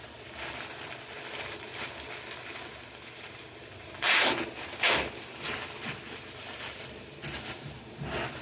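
Plastic packaging bags rustling and crinkling as clothes are pulled out of them. About halfway through come two loud, sharp bursts as a bag is ripped open.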